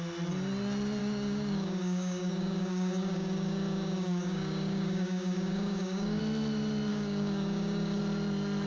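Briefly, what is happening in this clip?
Multicopter drone's electric motors and propellers buzzing steadily, heard close up from the onboard camera.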